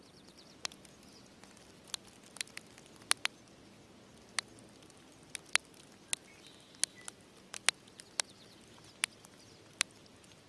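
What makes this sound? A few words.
raindrops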